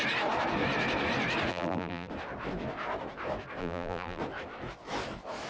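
Production-logo audio distorted by editing effects. It starts as a dense sound with wavering high tones, then from about two seconds in breaks into rapid, stuttering chopped fragments.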